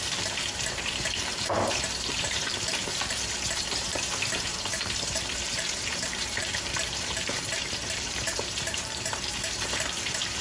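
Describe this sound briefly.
Chicken broth with misua noodles and chayote bubbling in a stainless steel pan, a steady hiss, while a wooden spatula stirs the soup.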